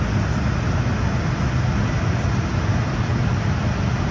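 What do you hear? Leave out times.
Steady cabin noise inside a Boeing 787-10 airliner on approach: an even, deep rumble of airflow and engines, with faint steady high tones above it.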